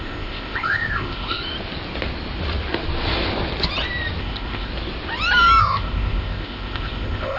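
Young kittens mewing: about four short, high calls that rise and fall in pitch, the loudest about five and a half seconds in. A few sharp clicks come in between.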